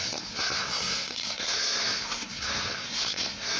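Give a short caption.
Otis passenger elevator car travelling upward.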